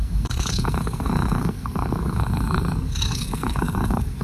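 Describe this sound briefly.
White domestic cat purring continuously, a low rumble that rises and falls in long pulses.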